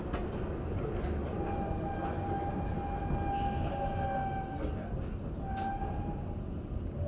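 Perley Thomas streetcar running along its rails: a steady rumble with occasional sharp clicks. A held high tone with overtones rings for about three seconds, then again briefly.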